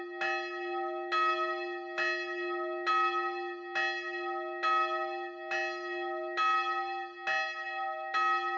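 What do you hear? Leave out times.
A single church bell swinging and ringing, hand-rung by rope.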